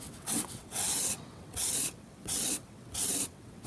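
Felt-tip marker drawing straight ruled lines on paper: seven quick strokes, each a short hiss, roughly one every half second, with a longer stroke about a second in.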